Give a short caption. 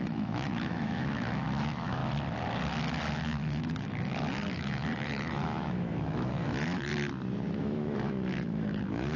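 Racing ATV engines revving, their pitch rising and falling with the throttle.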